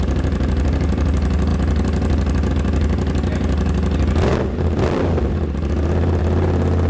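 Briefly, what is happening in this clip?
Aprilia RS660's 659 cc parallel-twin engine running through its aftermarket exhaust on the new UpMap ECU calibration, just after starting.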